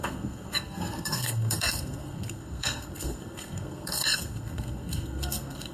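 Metal fork stirring soft chopped vegetables and onion in a ceramic bowl, clinking sharply against the bowl about four times, roughly once a second, with quieter scraping between.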